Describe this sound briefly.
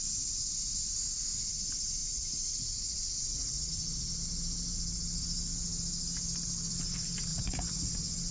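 A steady, high-pitched insect chorus.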